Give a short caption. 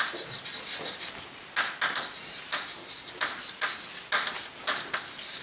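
Chalk writing on a blackboard: sharp taps and short scrapes as letters are written, in several quick runs with brief pauses between them.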